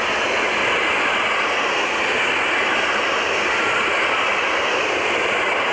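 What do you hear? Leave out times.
Diesel locomotive hauling a passenger train approaches.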